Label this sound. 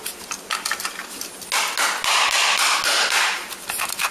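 cassette deck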